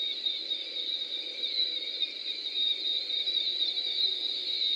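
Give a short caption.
Ambient field recording: a dense, steady, high-pitched chorus like massed birds or insects over a faint low rush.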